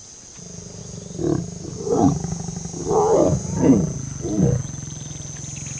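Male lion calling in a series of about five rough roars, starting about one and a half seconds in, the loudest a little past the middle; the calls a male lion gives while mating.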